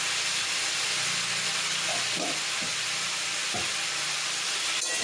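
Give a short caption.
Chopped onion and pumpkin frying in oil in a steel kadai over a turned-up gas flame: a steady sizzle.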